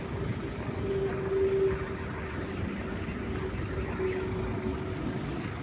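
Buses running close by: a steady engine rumble with a constant hum, loudest about one and a half seconds in.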